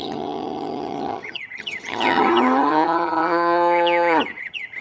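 A cow moos three times, the middle call the longest and loudest, rising at its start and then held. Short high bird chirps come between the calls.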